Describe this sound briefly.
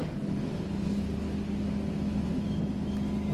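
Stockholm Metro C6 subway train heard from inside the car, running through a tunnel with a continuous rumble of wheels on rails.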